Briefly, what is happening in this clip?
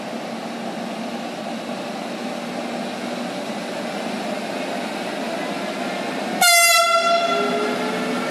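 A train approaching, its running noise growing gradually louder.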